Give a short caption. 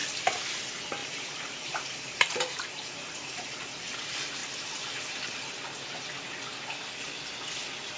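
Hands swishing boiled clam meat about in a stainless steel bowl of water, with a few sharp knocks.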